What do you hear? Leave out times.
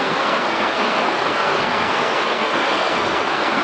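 Kitchen tap running steadily into a stainless steel sink, the water splashing over leafy greens being rinsed under it.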